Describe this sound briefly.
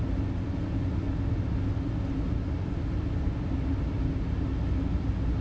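A steady low hum runs throughout.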